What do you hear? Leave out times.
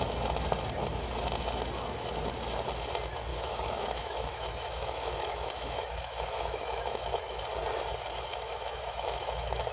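Stick (arc) welding on steel: the electrode arc giving a steady crackling sizzle.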